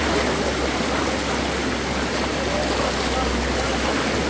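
Shallow rocky river rushing over boulders through small rapids: a steady, even rush of water.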